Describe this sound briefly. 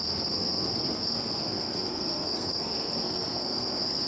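A night insect chorus: a steady, finely pulsing high trill.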